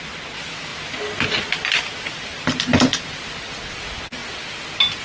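Light clinks and knocks of a glass mirror pane being handled, in two short clusters about one and a half and two and a half seconds in, followed by one more click about four and a half seconds in.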